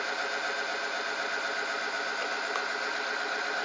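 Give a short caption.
Electric motor of a bench oil-film strength test machine running steadily, its turning shaft grinding against a metal test sample in engine oil heated to about 100 °C under a weighted lever. It makes a steady whine with a strong high tone.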